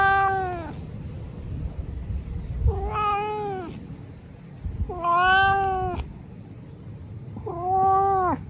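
Orange tabby cat meowing four times while being stroked. Each meow lasts about a second and its pitch drops away at the end.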